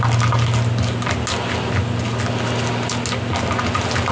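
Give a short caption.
Hand mixing shaving cream, cornstarch and paint in a glass bowl.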